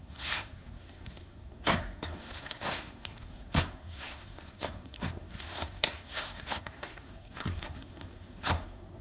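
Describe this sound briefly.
Hands crushing slime with a glittery foam block worked into it.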